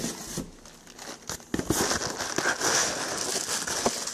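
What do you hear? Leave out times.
Plastic bag wrapping a laptop power cord crinkling and crackling as it is handled and pulled open.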